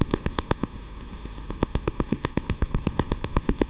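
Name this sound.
infrared sensor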